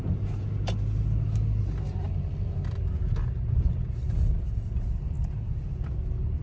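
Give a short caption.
2004 Toyota Tacoma pickup heard from inside the cab while driving: engine and road noise as a steady low drone.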